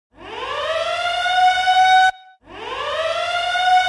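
Outdoor warning siren on a tower winding up in pitch and settling into a steady wail, which cuts off abruptly a little over two seconds in. After a brief gap it winds up again and holds its wail.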